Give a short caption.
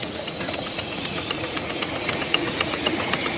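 A miniature steam locomotive, a GCR 8K-class 2-8-0, approaches and passes hauling a train of passenger coaches, growing steadily louder.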